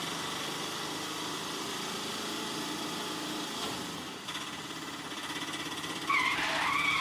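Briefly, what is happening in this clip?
Auto-rickshaw engine running steadily.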